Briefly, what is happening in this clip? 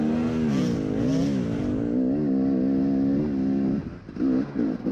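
Dirt bike engine running throughout, its pitch rising and falling as the throttle is worked.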